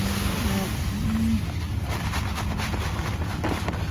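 Coarse kiln-dried solar salt pouring from a paper sack into a metal tub, a steady hissing rush of grains that is loudest in the first second or so.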